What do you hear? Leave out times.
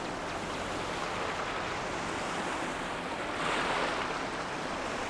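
Wash of water and waves from a passing expedition cruise ship's wake, surging several times and growing fainter as the ship moves away.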